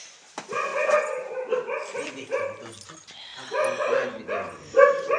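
A dog barking in quick runs of short barks, starting about half a second in, with a brief lull midway before more barks.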